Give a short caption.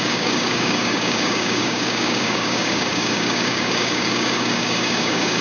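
A steady low mechanical hum that holds the same level throughout.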